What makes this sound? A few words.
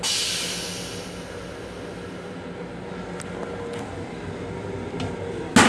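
toilet lid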